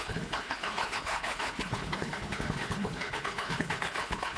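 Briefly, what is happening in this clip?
Nissan SR20DET 2.0-litre turbocharged four-cylinder cranked on the starter and sputtering as it tries to fire.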